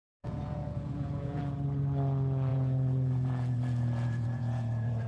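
Piston-engine propeller airplane flying past low, its engine and propeller note sliding slowly down in pitch as it goes by. The sound comes in suddenly about half a second in and cuts off abruptly at the end.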